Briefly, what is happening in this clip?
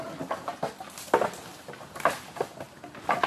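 Wood being chopped by hand.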